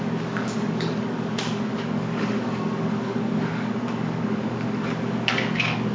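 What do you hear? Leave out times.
Light clinks and knocks of kitchen utensils and trays over a steady machine hum.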